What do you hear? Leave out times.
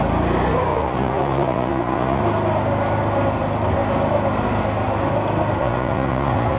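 Coot ATV engine running steadily as the machine crawls along at low speed, a constant drone with no breaks or changes in level.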